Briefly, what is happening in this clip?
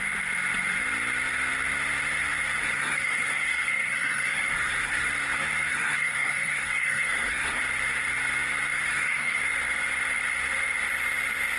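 Yamaha WR450F's single-cylinder four-stroke engine with an Akrapovic exhaust, under way, its revs repeatedly climbing and dropping as the rider works the throttle. A steady hiss runs underneath.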